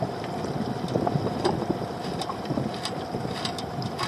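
Sea water lapping against the hull of a small drifting boat, with wind on the microphone and a few short sharp ticks.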